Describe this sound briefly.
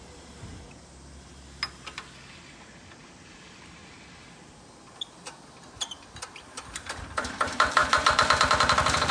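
Yanmar YT550 walk-behind tractor's 5.5 hp diesel engine starting: a few sharp clicks.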